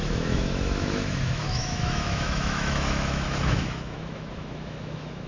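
A motor vehicle's engine passing close by, its pitch sliding as it goes, then dropping away abruptly about three and a half seconds in to quieter street background.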